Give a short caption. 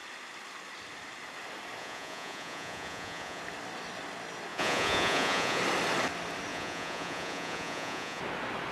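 Outdoor ambience: a steady rushing noise.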